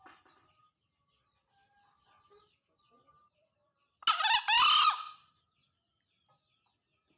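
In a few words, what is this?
junglefowl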